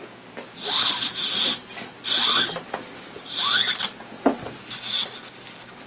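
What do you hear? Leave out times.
Nylon paracord being drawn through a weave wrapped on a rifle's underfolder stock arm, rasping as it slides.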